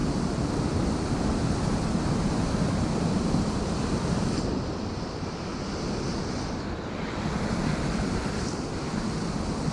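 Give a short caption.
Surf breaking and washing over shoreline rocks in a steady rush, with wind buffeting the microphone and adding a low rumble.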